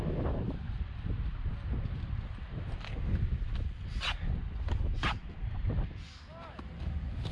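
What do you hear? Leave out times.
Bricklaying work: a steel trowel scraping and knocking against clay bricks and mortar in scattered short strokes, over a steady low rumble.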